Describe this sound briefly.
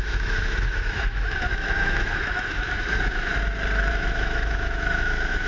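Go-kart engine running continuously as the kart is driven through corners, its pitch rising and falling with throttle, over a steady low rumble.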